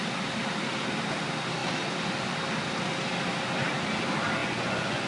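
Steady rumbling noise from aboard an amusement-park swing ride in motion, with a faint steady hum that fades out about three and a half seconds in.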